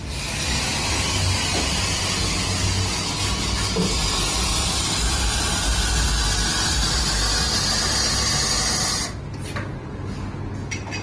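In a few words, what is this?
steam wand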